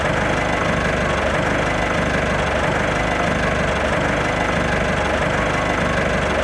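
A steady, engine-like mechanical running sound with a low pulse that repeats evenly.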